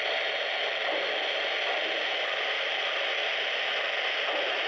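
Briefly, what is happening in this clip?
Steady, even hiss from the sound system of a Lionel O-scale New York Central J1e Hudson steam locomotive, the steam-hiss effect of the model standing at rest.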